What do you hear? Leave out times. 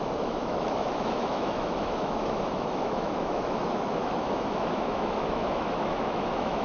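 Pacific Ocean surf breaking and washing continuously onto a sandy beach, a steady rushing wash with no single wave standing out, with wind blowing.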